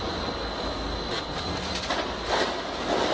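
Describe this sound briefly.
Stacked plastic crates of glass bottles toppling and crashing to a concrete floor, with glass clattering and smashing.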